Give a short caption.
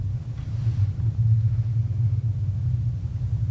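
Pause in a talk: a steady low background hum through a podium microphone.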